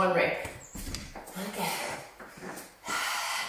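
A woman breathing hard during plank knee tucks: a few words at the start, then short puffs of breath and one longer forceful exhale near the end.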